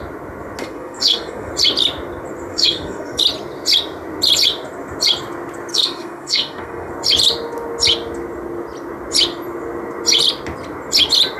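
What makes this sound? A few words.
bird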